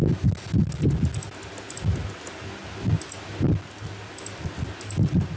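Computer keyboard and mouse in use at a desk: irregular keystrokes and clicks. They come as short, dull low thuds, several a second, some with a light sharp click on top.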